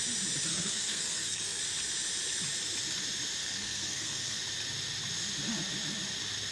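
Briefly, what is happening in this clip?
Steady high-pitched chorus of forest insects, an even drone that runs without a break. Faint low mouth sounds from someone eating come and go beneath it.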